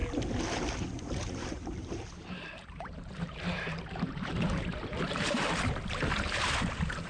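Wind buffeting the microphone and water washing along a fishing kayak's hull as a hooked bluefin tuna tows it. The hissing wash grows louder about five seconds in, then eases again.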